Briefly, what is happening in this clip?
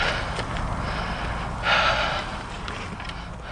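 A man breathing heavily close to the microphone.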